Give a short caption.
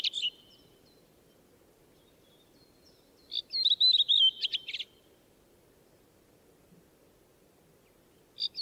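Redwing singing.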